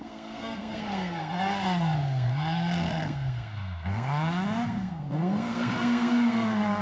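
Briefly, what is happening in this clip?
Historic rally car's engine driven hard on a stage, growing louder as it approaches and passes.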